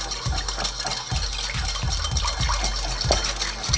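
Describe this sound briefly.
Wire whisk beating an olive-oil and lemon vinaigrette in a ceramic bowl: rapid clicking and scraping of the metal tines against the bowl, emulsifying the dressing. A low rumble runs underneath.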